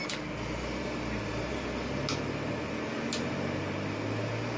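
Orcinus 3D printer's LDO stepper motors humming and whirring as it prints its first layer at high speed and acceleration, the low tones shifting in pitch as the head changes moves, over a steady fan hiss. Three short sharp clicks come about a third of a second, two seconds and three seconds in.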